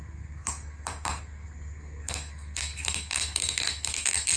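Small hard plastic carburettor jet parts clicking and rattling against each other as they are worked apart by hand: a few separate clicks, then a quick run of clicks from about halfway through.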